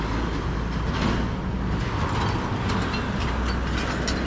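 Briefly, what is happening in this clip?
City street traffic: engines of passing vehicles, including heavy ones, making a steady low rumble, with a few brief hisses.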